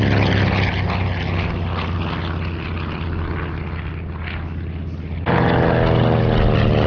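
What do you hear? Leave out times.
Grumman TBM-3 Avenger's Wright R-2600 twin-row radial engine and propeller passing low.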